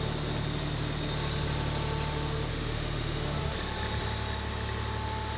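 LS compact tractor's diesel engine running at low speed as the tractor drives across a barn floor, a steady hum whose low note shifts about three and a half seconds in.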